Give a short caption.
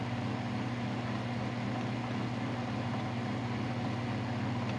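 Steady low mechanical hum, even and unchanging, like a motor or appliance running.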